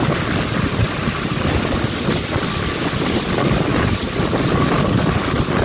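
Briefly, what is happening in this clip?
Wind noise on the microphone over the steady wash of ocean surf breaking on a sandy beach.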